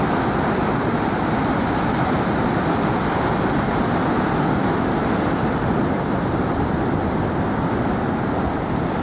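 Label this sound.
surf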